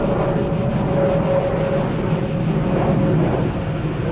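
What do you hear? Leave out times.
Aeroplane descending to land, heard overhead as a low rumbling hum that swells and fades. Insects keep up a steady high chirring underneath.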